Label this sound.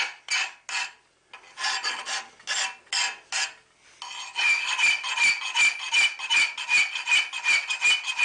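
hand file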